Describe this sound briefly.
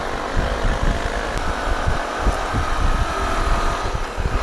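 Wind buffeting the microphone of a moving motorcycle, with the motorcycle's engine running underneath.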